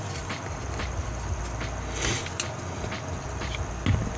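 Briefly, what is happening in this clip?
Small paintbrush mixing acrylic paint on a plastic palette: quiet, soft rubbing and dabbing.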